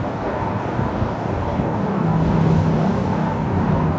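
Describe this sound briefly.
Steady wash of distant road traffic.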